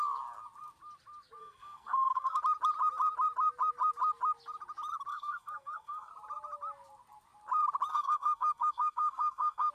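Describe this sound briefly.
Zebra dove (perkutut) singing.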